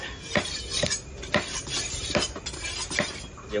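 A large knife chopping tuna flesh into cubes on a wooden chopping block: about six sharp chops, a little under one a second.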